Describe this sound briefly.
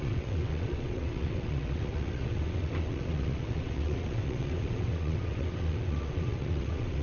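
Combine harvester running steadily under load while unloading shelled corn through its unloading auger, a constant low drone with a steady hum, heard from inside the cab.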